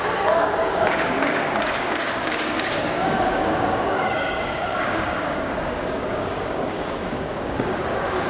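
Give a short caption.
Table tennis rally: the celluloid ball clicking off bats and the table at irregular intervals, over a steady murmur of voices in the hall.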